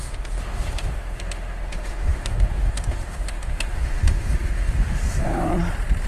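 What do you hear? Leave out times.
Distant tractor running a rear-mounted rototiller, a steady low engine hum.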